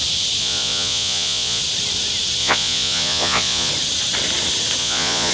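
Steady high-pitched hiss of an insect chorus, with a few faint clicks about halfway through and again near the end.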